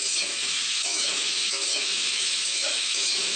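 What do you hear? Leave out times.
Chopped tomatoes, onions and green peas sizzling in hot oil in a metal wok, a steady hiss.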